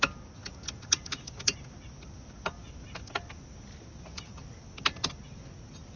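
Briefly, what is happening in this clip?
Scattered light metallic clicks and taps from hands handling parts at a car's front wheel hub.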